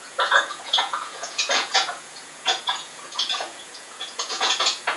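Irregular sharp clicks and crackles, several half a second in uneven clusters, an unexplained noise on the audio that puzzles the speaker.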